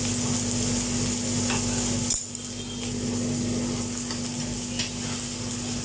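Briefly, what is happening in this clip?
Rice pressed flat in a non-stick frying pan, sizzling steadily as it crisps into a scorched-rice crust, with scattered small crackles and pops.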